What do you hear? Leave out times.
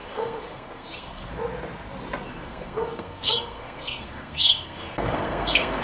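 A dog barking faintly over and over, with short, high, falling bird chirps in between.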